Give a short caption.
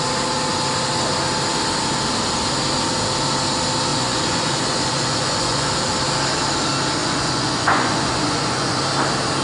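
Wood-Mizer WM3500 thin-kerf headrig sawmill running with a steady mechanical drone and a few faint steady tones.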